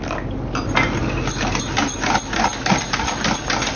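Water poured into a glass bowl of curd, then a wire whisk beating the curd from about a second in, its metal tines clicking rapidly against the glass bowl.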